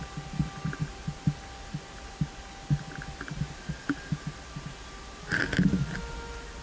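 Soft, irregular low thuds of footsteps and gear jostling a body-worn camera while moving over a forest floor, with faint steady tones underneath. A sharp double knock comes about five seconds in.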